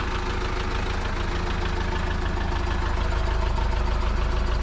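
Flatbed tow truck's engine idling steadily, with an even low pulsing, growing louder about three seconds in.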